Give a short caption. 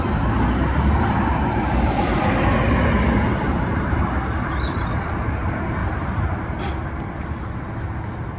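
Road traffic.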